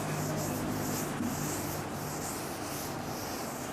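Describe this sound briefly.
Chalkboard duster rubbing across a chalkboard in repeated wiping strokes, erasing chalk writing.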